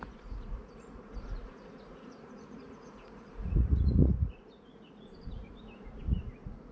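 Honeybees buzzing as they fly around the entrance of a hive they have just been moved into, still orienting to the new home: a steady hum, with a louder low swell for under a second about three and a half seconds in.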